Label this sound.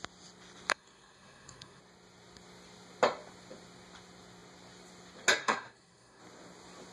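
knocks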